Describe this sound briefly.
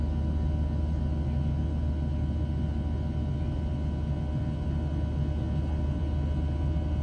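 Steady drone of a Boeing 737-700's CFM56-7B jet engines heard inside the passenger cabin: a heavy low hum under a constant whine of several fixed tones and rushing air noise, with no change in power.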